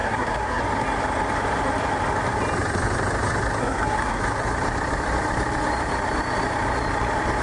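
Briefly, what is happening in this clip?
2010 Ford Ranger's driveshaft spinning, heard from underneath the truck with the drivetrain running: a steady growling noise. It is the driveline fault first reported as a possible wheel bearing noise.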